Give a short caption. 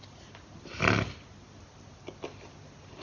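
Aerosol shaving-cream can dispensing foam.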